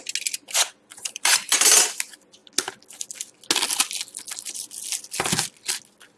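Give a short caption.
Plastic shrink-wrap crinkling and tearing as it is stripped off small cardboard trading-card boxes, in a run of short, irregular rustles, with the boxes being handled.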